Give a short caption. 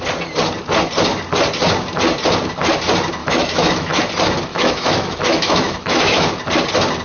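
Ford Thunderbird lowrider's hydraulic suspension being worked.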